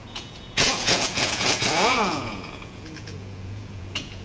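Impact wrench working on the rear wheel hub nut: a burst of rapid hammering about a second in, then the tool's motor spinning with a whine that rises and falls.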